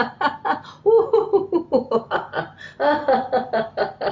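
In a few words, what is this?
laughter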